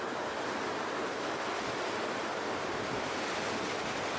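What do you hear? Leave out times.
Steady rushing noise of wind and passing water aboard a moving river cruise ship.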